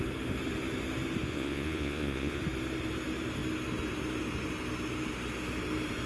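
Glassblowing bench torch burning steadily, a constant rushing hiss with a steady low hum underneath.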